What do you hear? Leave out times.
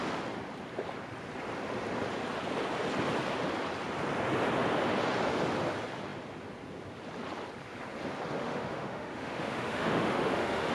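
Small waves breaking and washing up a sandy beach.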